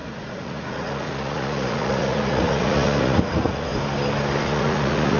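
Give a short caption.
Agusta twin-engine helicopter running on the helipad with its rotors turning.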